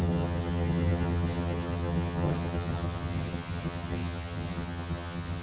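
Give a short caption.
Thunderstorm: steady rain with about five low thunder rumbles swelling and fading.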